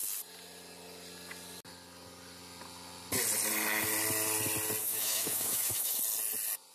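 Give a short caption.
Compressed air hissing in uneven bursts from a blow tool on a coiled air hose, blasting debris out of car seat crevices, over a steady motor hum.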